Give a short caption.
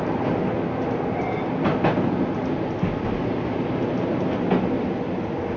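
Keihan 800 series train running on the Keishin Line, heard from inside the car: a steady running rumble with clicks from the wheels over the rails.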